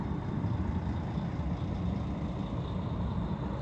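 Bus engines idling, a steady low rumble with no breaks.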